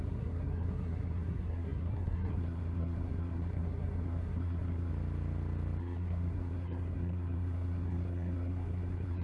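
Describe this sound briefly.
Ducati Scrambler 1100's air-cooled L-twin engine running through a Termignoni exhaust under steady riding throttle.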